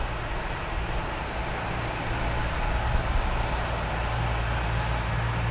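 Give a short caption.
Airbus A320's jet engines at takeoff power on a wet runway.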